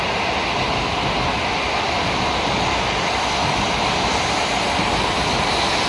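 Tokaido Shinkansen N700-series train running past along the track, a steady rumble and rushing hiss of wheels and air that holds even throughout.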